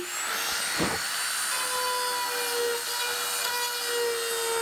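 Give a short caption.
Dremel rotary tool running at high speed, its bit grinding out a crack in a fibreglass panel.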